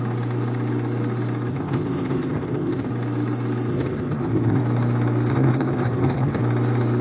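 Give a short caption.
Metal lathe running, its motor and drive giving a steady low hum while a parting tool cuts off a threaded bolt in the chuck.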